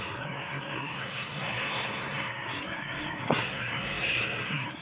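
A rapid, high-pitched chirping trill lasting about two seconds over a steady background of city noise, followed about three seconds in by a sharp click with a quick falling whistle. No low, booming coucal call is heard.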